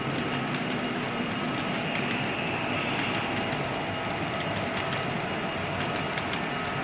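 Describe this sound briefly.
Model railroad coal hopper cars rolling along the track: a steady mechanical rolling clatter of small metal wheels on rail, with faint scattered clicks.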